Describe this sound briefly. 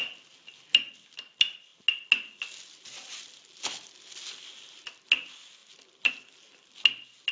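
A wooden rolling pin rolling out bread dough on a floured plastic cutting board.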